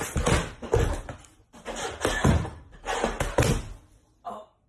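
Heavy thumps and clatter of a person stomping and falling on a wooden floor while wearing cups as shoes. There are four loud bangs about a second apart, then a short, fainter sound just before it goes quiet.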